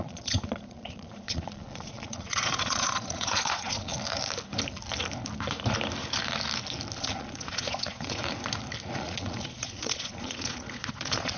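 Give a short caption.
Close-up chewing of raw gizzard shad, with dense crisp crunching and wet mouth sounds.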